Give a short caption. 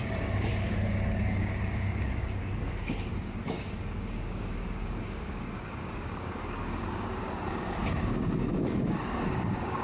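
Diesel engines of two coupled Siemens Desiro diesel multiple units running as the train pulls out. The engine note swells and eases several times.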